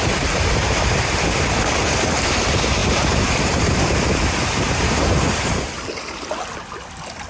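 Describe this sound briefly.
Small lake waves washing onto a sandy shore, with wind buffeting the microphone.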